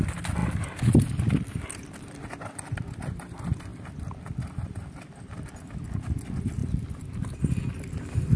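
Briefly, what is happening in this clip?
A horse's hoofbeats on soft arena dirt as it moves from a walk into a lope.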